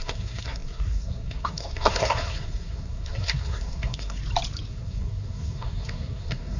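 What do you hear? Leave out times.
Water splashing and trickling in short bursts over a steady low rumble.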